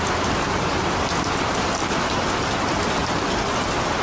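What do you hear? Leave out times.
Steady rain sound with scattered light drop ticks, used as the masking layer of a subliminal audio track.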